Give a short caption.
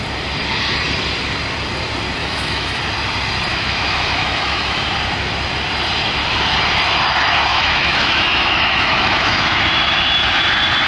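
Boeing 787 Dreamliner's twin turbofan jet engines: a steady roar as the airliner flies its display and lands.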